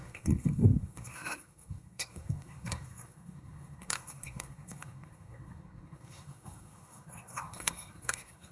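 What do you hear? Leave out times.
Handling noise from a phone camera being grabbed and steadied: knocks and clicks.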